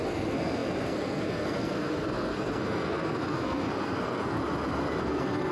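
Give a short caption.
Steady rushing of a small stream's flowing water, an even noise without pauses.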